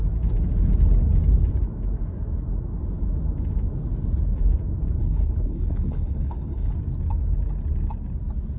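Steady low rumble of a car's engine and road noise, heard inside the cabin of a moving car. From about five and a half seconds in, a faint regular ticking joins, about two ticks a second.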